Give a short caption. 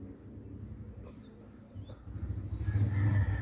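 Birds chirping in the background, many short high calls throughout.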